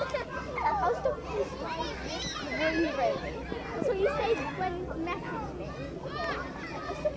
Symondsbury, UK - School's Out
World Listening Day - Sounds Lost and Found - the timeless sound of children at playtime and the ringing of the school bell to call them in again.